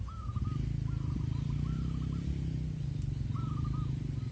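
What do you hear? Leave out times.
Zebra doves (perkutut) cooing.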